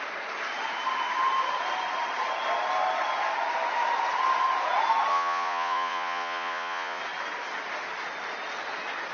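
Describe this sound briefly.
Large audience applauding at length.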